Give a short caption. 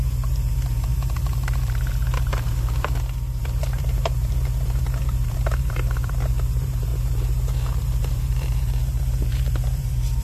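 Hydraulic rock splitter working in a drill hole in a boulder: a steady low hum from its hydraulic drive, with scattered sharp ticks and cracks as the rock splits open along the crack.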